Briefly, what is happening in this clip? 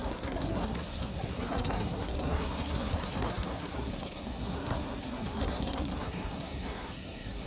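Wind rushing over the microphone of a camera on a moving bicycle, with the rolling noise of tyres on a chip-surfaced path and scattered small clicks and rattles.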